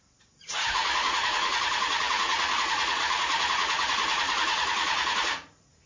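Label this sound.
engine starter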